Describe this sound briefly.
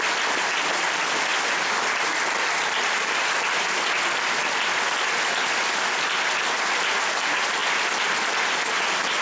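A large theatre audience applauding steadily: the sustained clapping of a full house after an orchestral number.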